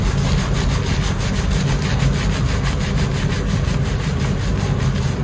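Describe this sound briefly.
Fingers scrubbing and massaging a lathered scalp during a salon shampoo: a continuous, rapid, even rubbing and squishing of wet hair and foam, over a low steady hum.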